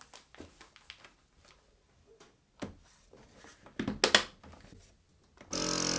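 Plastic bag rustling and a few clicks as a countertop vacuum sealer's lid is pressed shut on the bag, with a sharper clack about three and a half seconds in. Near the end the sealer's vacuum pump starts, with a loud steady hum.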